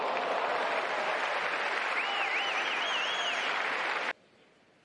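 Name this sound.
tennis rally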